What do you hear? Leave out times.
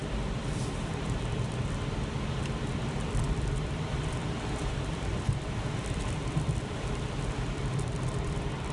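Car cabin road noise while driving on a wet, slushy road.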